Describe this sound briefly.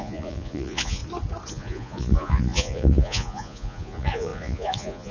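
Rustling and clicking of a handheld camera carried while walking.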